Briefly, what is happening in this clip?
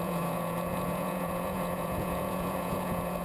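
Vehicle engine running steadily at highway cruising speed, mixed with wind and road rumble, heard from the moving vehicle carrying the camera.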